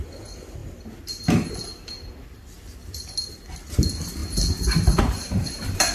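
Puppies playing on a tile floor: a few short, scattered puppy vocal sounds, with a busier stretch of scuffling about four seconds in as two of them wrestle.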